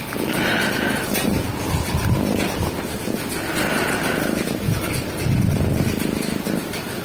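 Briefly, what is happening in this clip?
Domestic cat purring close up, faint.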